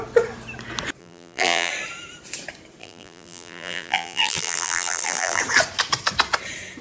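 Laughter, then after a short break a sudden breathy outburst and, about four and a half seconds in, a longer stretch of loud hissing, breathy noises with clicks: a man making playful scary noises at a baby.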